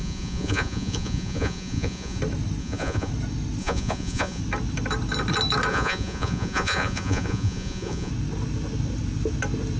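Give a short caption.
Scattered metallic clicks and clinks of a combination wrench being fitted onto a car's upstream O2 sensor.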